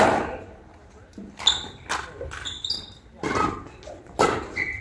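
Badminton rackets striking a shuttlecock during a doubles rally: several sharp hits a second or so apart, each echoing in a large sports hall.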